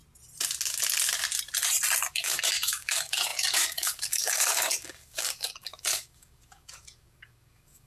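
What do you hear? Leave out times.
Wrapper of a 2022 Panini Select baseball card pack being torn open and crinkled by hand.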